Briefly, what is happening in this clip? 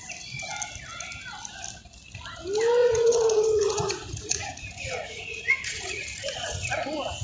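Outdoor ambience of a public garden: people's voices in the background, children's among them, with birds chirping throughout.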